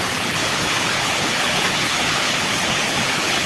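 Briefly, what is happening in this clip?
Steady, even rushing hiss of forest ambience.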